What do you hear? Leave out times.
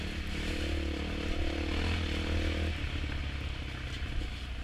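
Off-road motorcycle engine running as it is ridden along a rough dirt track, the throttle opening and closing.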